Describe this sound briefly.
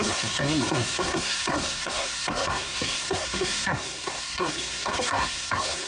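Diced onion and garlic sizzling in oil in a frying pan while a wooden spoon stirs them, knocking and scraping against the pan in quick, irregular strokes.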